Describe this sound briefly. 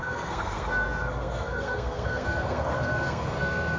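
Mack quad-axle dump truck backing up, its reversing alarm beeping steadily over the running diesel engine.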